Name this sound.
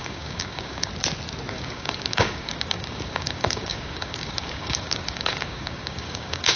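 campfire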